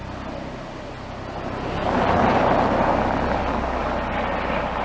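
BMW iX electric SUV driving past: tyre and road noise swells about one and a half seconds in and fades slowly as the car moves away, over a steady low hum.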